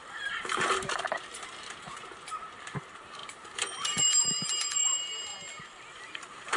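Bicycle bell rung with a quick run of strikes about four seconds in, its tones ringing on for about a second and a half. Two shorter bursts of knocking and rattling come about a second in and near the end.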